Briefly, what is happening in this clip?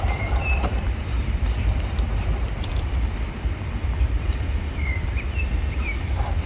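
Low, gusty rumble of wind on the microphone.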